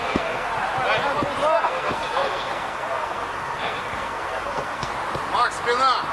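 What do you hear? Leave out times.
Live sound of an amateur football game: players shouting to each other over a steady background noise, with sharp thuds of the ball being kicked now and then.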